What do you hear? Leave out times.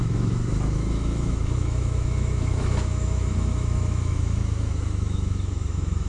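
Bajaj Dominar 400's single-cylinder engine running steadily under way, a low even drone.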